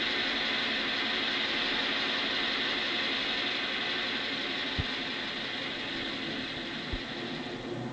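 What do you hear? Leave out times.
A steady, loud rushing noise from a film clip's soundtrack played over the room's speakers.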